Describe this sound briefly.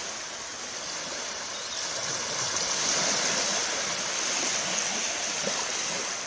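Small waves breaking and washing up a sandy beach.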